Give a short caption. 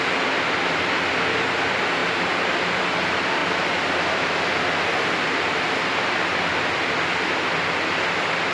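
Steady, even hiss of indoor room noise.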